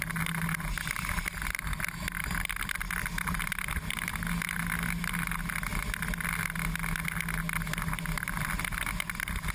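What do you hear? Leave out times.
Flat-nose school bus's engine running at a steady speed, heard from inside the cab: a loud, constant din with a low hum that swells and fades now and then.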